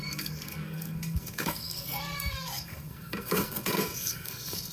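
Sharp clicks and clinks of handling noise, several short separate knocks, with a brief squeaky call that falls in pitch about two seconds in.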